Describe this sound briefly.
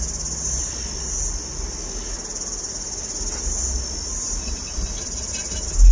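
A faint, steady, high-pitched chorus of insects, broken by a few low rumbles.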